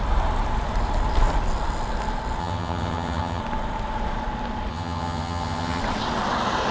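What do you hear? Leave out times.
Wind rumble and wet-road noise from a bicycle ride in the rain, with a steady hum.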